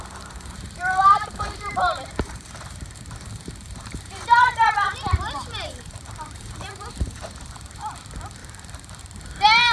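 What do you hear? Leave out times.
Children's voices calling and shouting out now and then in short, high-pitched bursts, with quiet stretches between.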